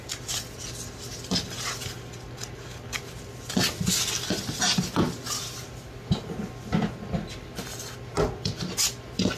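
Sewing scissors snipping excess fabric from around a stitched cloth pad: irregular snips and clicks, with a denser run about three and a half seconds in. The scissors are then put down on the cutting mat, and a few sharp clicks and rustles follow near the end as the fabric pad is handled.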